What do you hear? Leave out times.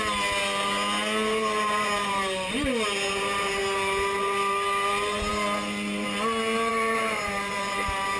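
Engine of a 1/4-scale Jettec aluminium RC jet boat, a small two-stroke with a tuned pipe, running on the water. Its pitch rises and falls as the throttle is worked, with a couple of quick drops and recoveries in revs, and it swells and fades in loudness.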